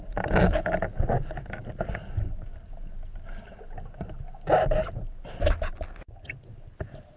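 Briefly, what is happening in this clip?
Underwater sound through a waterproof camera housing: a wash of water noise with irregular sharp knocks and thuds, about seven loud ones, as a spearfisher's hands and speargun handle a caught octopus.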